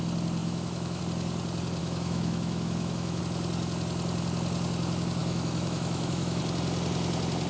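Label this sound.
car engine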